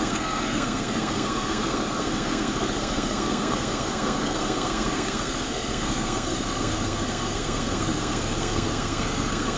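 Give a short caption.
Large vertical sawmill band saw running steadily and cutting through old acacia timber on its carriage, a continuous machine hum with a steady whine.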